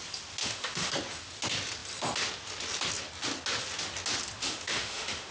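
Footsteps of two people climbing a staircase in hard shoes: a steady series of knocks, about three a second, that stops shortly before the end.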